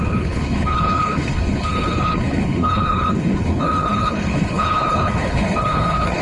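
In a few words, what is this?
backup alarm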